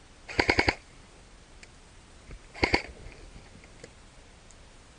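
Airsoft rifle firing two short full-auto bursts of rapid shots, about five shots then about three, the second burst about two seconds after the first.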